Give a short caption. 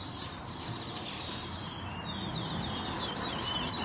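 Caged towa towa (chestnut-bellied seed finch) singing: runs of quick, high, down-slurred notes repeated in bursts.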